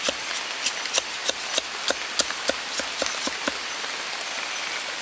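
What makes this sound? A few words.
knife chopping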